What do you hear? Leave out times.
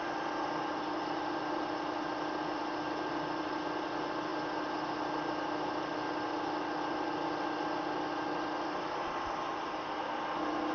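Cincinnati 2ML horizontal milling machine running at about 295 RPM, its cutter feeding slowly through a keyway cut in a large steel shaft under flowing oil coolant. It makes a steady machine hum with several held tones, which shift slightly a few times.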